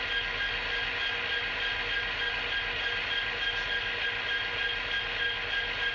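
Train running steadily: a constant rumble and rolling noise with a few steady, high whining tones over it.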